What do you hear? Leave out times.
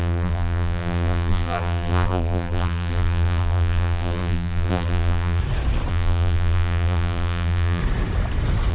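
Loud, steady wind buffeting on a helmet camera's microphone during a fast mountain-bike descent down a snow slope.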